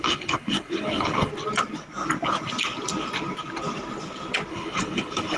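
Close-up eating sounds: a metal fork clicking and scraping irregularly against plastic food containers while picking up pieces of papaya, with the sharpest click about two and a half seconds in. A faint steady whine runs underneath.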